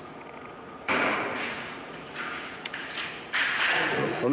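Crickets chirping steadily at night, broken by two sudden thuds, about a second in and again past three seconds, each ringing out briefly. A short pitched sound like a voice comes in near the end.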